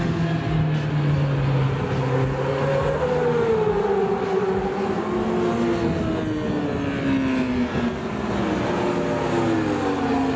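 Racing motorcycle engines at full throttle as superbikes pass on the circuit, several engine notes climbing and falling in pitch, with another rising near the end.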